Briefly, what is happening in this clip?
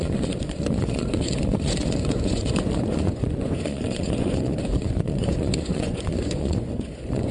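Mountain bike ridden fast down a rough dirt trail, heard from a chest-mounted camera: a loud, continuous low rumble of tyres on dirt and wind on the microphone, with scattered knocks and rattles from the bike over bumps.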